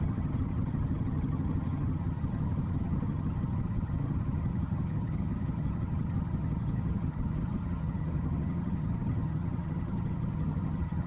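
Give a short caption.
2001 Yamaha R6's inline-four engine running through a custom exhaust: idling steadily.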